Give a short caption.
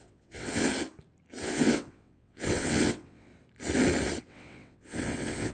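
Slurping of tonkotsu ramen noodles from a bowl.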